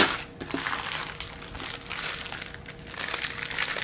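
Clear plastic packaging crinkling as it is handled and pulled open, with a sharp crackle just after the start and denser crinkling near the end.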